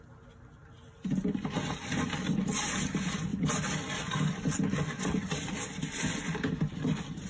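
Gloved hands rubbing and rolling a trayful of wet green ume plums in a stainless-steel tray: a dense rattling and scraping of fruit against fruit and metal, with many small knocks. It starts about half a second in and stops just before the end.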